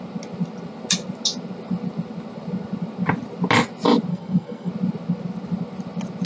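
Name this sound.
printer cartridge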